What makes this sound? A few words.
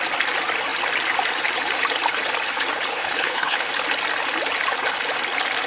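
stream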